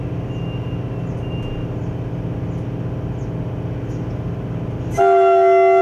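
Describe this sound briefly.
ATR 220 diesel multiple unit running steadily, its engine drone heard from the driver's cab.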